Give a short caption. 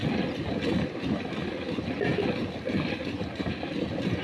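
Milk squirting from a cow's teats into a metal bucket during hand milking: a run of short splashing squirts.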